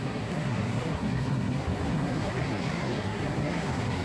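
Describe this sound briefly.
Steady low rumble of distant road traffic.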